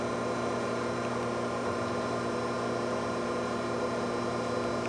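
Okamoto CNC surface grinder running with a steady, quiet hum as its wheel head travels up and down on the Y axis, then a single click near the end.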